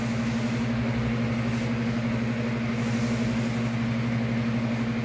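A steady low hum, even and unchanging.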